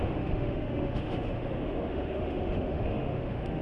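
Yamaha NMAX scooter's single-cylinder engine running at a steady cruise, mixed with road and wind noise while riding. The engine sounds somewhat rough, which the rider puts down to engine oil worn out by hard riding.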